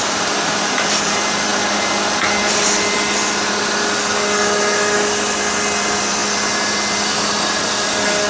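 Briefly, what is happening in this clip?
Laresar Evol3 robot vacuum running.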